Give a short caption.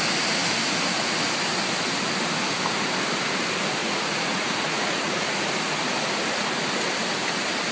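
Steady rush of a mountain stream tumbling over rock cascades and a small waterfall.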